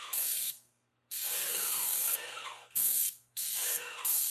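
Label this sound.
paint sprayer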